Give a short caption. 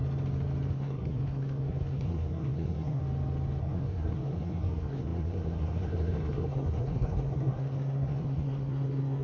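Helicopter engine and rotor running steadily, heard from inside the cabin.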